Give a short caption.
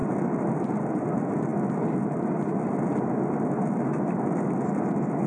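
Steady cabin noise of an Airbus A330-300 in flight, the engines and rushing airflow heard from a window seat by the wing as an even, unchanging roar.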